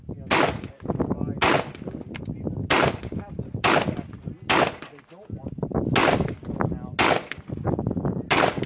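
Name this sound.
rifle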